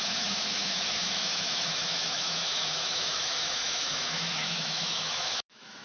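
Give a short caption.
Water spraying from a garden hose nozzle into an empty plastic bucket, a loud steady hiss.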